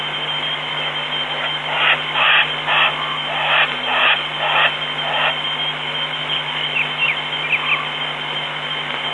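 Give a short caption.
Night bush ambience: a steady hum with a few faint chirps.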